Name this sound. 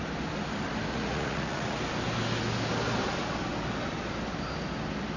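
street traffic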